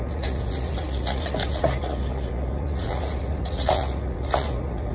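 Kitchen knife mincing red onion on a wooden cutting board: light, irregular taps about two a second, with two louder knocks around four seconds in.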